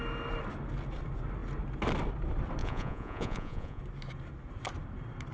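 Car road and engine rumble heard from inside a dashcam car, with a steady pitched tone lasting about a second near the start. About one and a half seconds in comes one loud, sudden thump, followed by a few lighter knocks.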